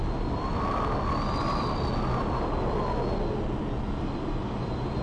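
Loud, steady engine noise with a high whine that drifts slightly in pitch.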